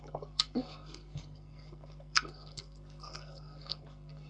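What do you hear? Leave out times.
Close-up biting and chewing of juicy watermelon slices: sharp crisp clicks of bites.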